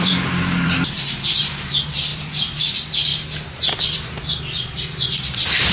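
Small birds chirping repeatedly over a steady low hum from an electric fan. About five and a half seconds in, it cuts to a louder, even rush of outdoor noise.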